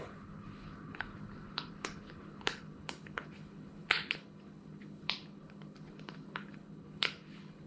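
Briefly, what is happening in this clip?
Silicone pop-bubble fidget toy being pressed with the fingers: a string of irregular short pops and clicks.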